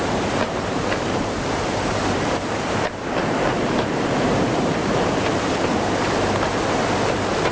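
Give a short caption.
Loud, steady rush of sea surf and wind.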